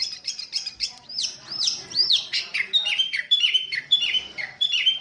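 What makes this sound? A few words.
bulbul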